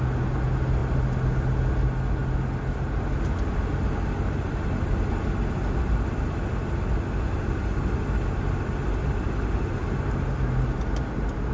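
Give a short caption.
Cabin noise of a 1995 Nissan Pathfinder WD21 on the road: its 3.0-litre V6 runs under a steady low drone of engine and tyre noise, with the engine running fine on a new timing belt.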